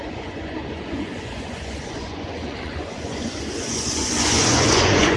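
Running noise of a moving vehicle crossing a bridge: a steady rumble with rushing air, swelling to a loud rush near the end.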